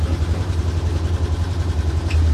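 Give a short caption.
1962 Ford C750 cabover's V8 engine running with a steady, evenly pulsing low throb, heard from inside the cab. It swells briefly.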